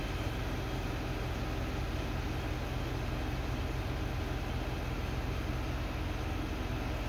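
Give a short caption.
Engine of the sand-unloading dredge pump running steadily with a low drone, under a continuous rush of pumped water and sand slurry.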